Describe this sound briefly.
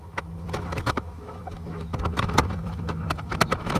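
Irregular light plastic clicks and taps from a VW T4 instrument cluster being handled and fitted into the dashboard, over a low steady hum.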